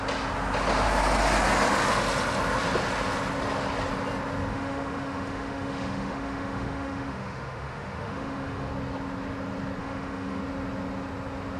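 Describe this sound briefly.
Hydraulic excavator's diesel engine running as its boom tears into a roof, with four long swells of crashing and rattling debris and several sharp cracks of breaking timber between them.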